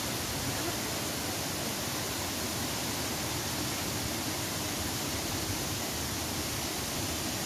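Small waterfall, water pouring over a wide rock ledge and splashing onto boulders below: a steady, even rush of water.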